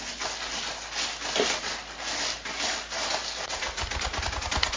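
Dry bread being crushed into crumbs by hand inside a plastic zip-top bag on a stone countertop: an irregular crackling and crunching, which turns into a rapid, even pounding about four seconds in.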